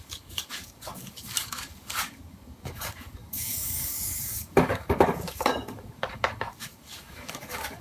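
Aerosol spray paint can hissing in one short, steady burst of about a second midway through, between irregular rubbing and scraping sounds of hands working over the painting surface.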